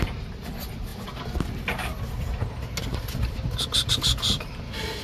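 Puppies scuffling and playing on wooden floorboards, with sharp knocks against the planks. A quick run of about five short, high squeaks comes about two-thirds of the way through.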